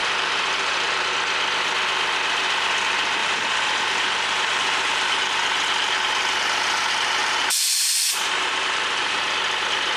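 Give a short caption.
Caterpillar 3406 inline-six diesel engine of a twin-screw International 2070 truck running steadily.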